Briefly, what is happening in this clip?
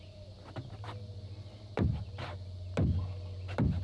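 Heavy green-lumber 2x4 stud wall frame knocking and creaking as it is wrestled upright.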